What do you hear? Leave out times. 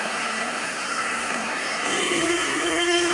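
An electric hand mixer whirs steadily as its wire beaters whip cream in a glass bowl.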